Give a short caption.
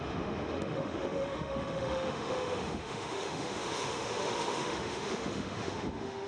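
Jet noise from a four-engine airliner climbing away after takeoff.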